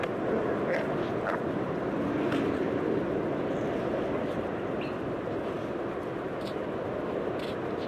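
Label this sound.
street ambience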